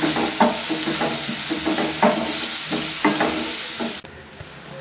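Shredded cabbage and carrot sizzling in a nonstick frying pan as they are stirred with a wooden spatula, the stirring strokes coming about once a second. About four seconds in, the sound cuts suddenly to a much quieter sizzle.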